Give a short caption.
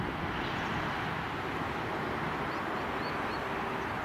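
Road traffic and engines passing.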